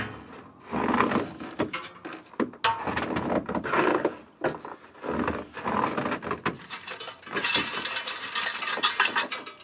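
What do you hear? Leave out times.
Charcoal being rummaged and shifted by hand in the steel charcoal basket of a drum smoker: irregular clattering and scraping of coals, with knocks of metal as the cooking grate is lifted off.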